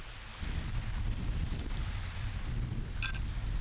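Wind buffeting the microphone: a heavy, unsteady low rumble that rises about half a second in. A brief sharp sound comes about three seconds in.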